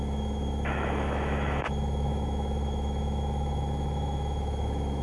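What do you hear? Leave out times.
Piper PA-28's single piston engine droning steadily in the cockpit.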